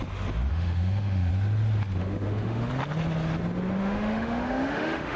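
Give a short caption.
Porsche Panamera's engine accelerating away.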